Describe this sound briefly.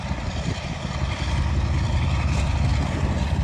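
West Coast Railway Company diesel-hauled charter train passing: a heavy, steady locomotive engine rumble and the rolling of the coaches.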